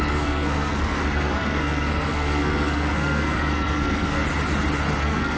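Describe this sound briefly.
Keisei 3050-series electric train running at steady speed, heard from inside the driver's cab.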